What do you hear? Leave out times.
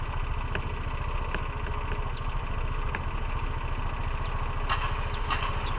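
Motorcycle riding along the road, its engine running steadily over a low rumble.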